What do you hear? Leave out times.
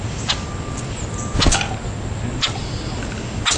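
A run of about ten sharp knocks and taps on a metal-mesh tube feeder.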